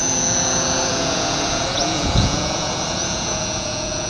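Quadcopter motors and propellers whining steadily in flight, the pitch wavering slightly as the drone is steered around.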